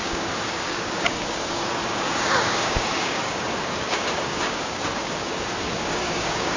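River water rushing steadily, an even continuous noise with a few faint clicks.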